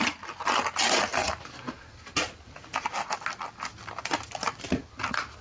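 The cardboard backing of a blister pack is torn and peeled off its plastic shell, with rasping tearing for about the first second and a half. Lighter crinkles and clicks of plastic and booster-pack wrappers follow as the contents are handled.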